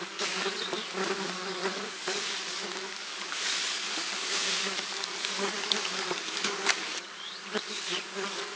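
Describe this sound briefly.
A few short, high chirping calls of small birds.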